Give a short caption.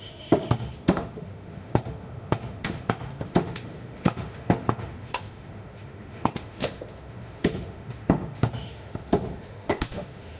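A cleaver chopping goat meat on a wooden log chopping block.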